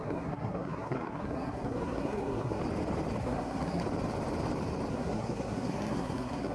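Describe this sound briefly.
HH-60W Jolly Green II helicopter running on the ground, its twin turboshaft engines and turning rotor making a steady, dense noise.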